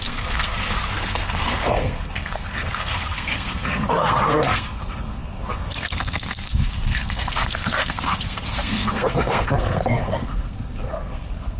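Dogs barking during rough play, with a loud outburst about four seconds in and another about nine seconds in.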